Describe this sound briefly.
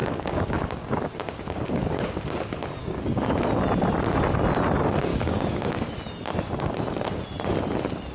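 Many fireworks and firecrackers going off at once, a dense crackle of bangs and pops.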